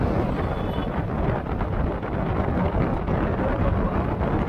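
Steady wind rush over the microphone of an action camera on a moving motorcycle, with the motorcycle's engine and road noise underneath.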